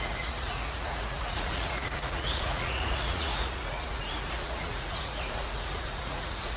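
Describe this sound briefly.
Steady hiss of rain and a stream running over rocks, with songbirds calling throughout: scattered chirps and, standing out above them, a few short, rapid high trills.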